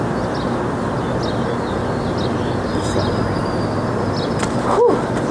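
Outdoor ambience: a steady background hiss with small birds chirping on and off. About five seconds in, one short voiced sound from a person stands out as the loudest moment.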